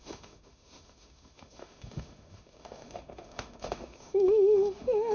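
Packing material and cardboard rustling and crinkling as a box is unpacked, then, about four seconds in, a voice hums a few held, wavering notes, which are the loudest sound.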